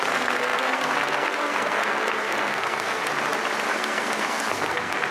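Large audience applauding with steady, dense clapping.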